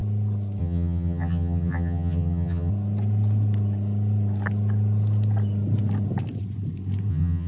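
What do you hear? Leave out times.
A steady low hum, with scattered short clicks and smacks of someone eating.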